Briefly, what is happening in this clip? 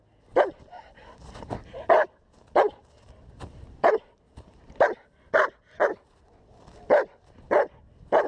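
German shepherd barking in protection work.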